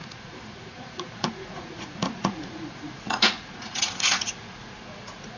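Sharp metallic clicks and clinks as a small metal repair tool touches the phone's metal frame and parts, about half a dozen at uneven intervals.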